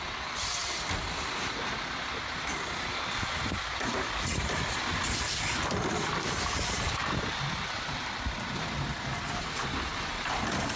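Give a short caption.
Peterbilt automated side-loader garbage truck working a cart: the diesel engine and hydraulic arm run while the arm lifts, dumps and sets down a plastic wheeled trash cart, with several sharp bangs of the cart and arm.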